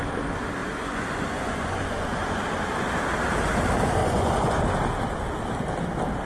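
Wind buffeting an outdoor camera microphone: a steady rush with a low rumble, swelling from about three to four and a half seconds in.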